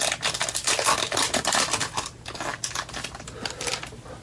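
Bowman baseball card pack's wrapper being torn open and crinkled in the hands: a quick run of crackles that thins out after about two and a half seconds.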